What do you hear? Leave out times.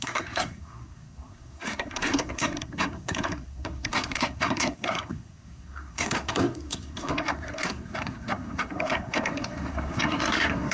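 Scattered metallic clicks, clinks and knocks of hand tools and the metal bracket and bolt of a Renault Mégane's top rear engine mount being handled during the mount's removal.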